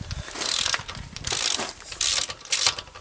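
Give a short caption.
Ratchet wrench with a 30 mm socket clicking in quick runs as it is worked back and forth to loosen the propeller nut on a Volvo Penta DP duoprop stern drive, the drive put in gear so the propeller holds still.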